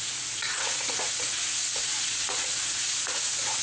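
Shrimp and garlic sizzling in hot oil in a wok, with a spatula scraping and knocking against the wok in a series of stirring strokes from about half a second in.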